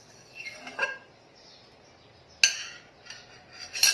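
Metal teaspoon clinking against a steel pan and bowl while hot ghee is spooned into flour: four sharp clinks, the loudest about two and a half seconds in, with a short ring after it.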